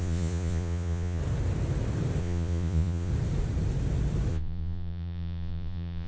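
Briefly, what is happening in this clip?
Wind buffeting the microphone over the steady wash of surf breaking against a rocky shore.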